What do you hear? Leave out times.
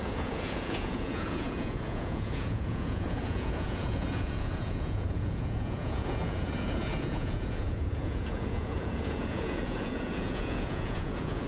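A freight train rolling past close by: a loud, steady rumble of railcars on the rails, with wheel clicks over the rail joints.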